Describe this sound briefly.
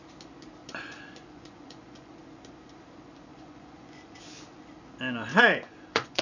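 Light clicks and taps of a measuring spoon and a salt container as salt is measured out over a tub of flour, under a steady low hum.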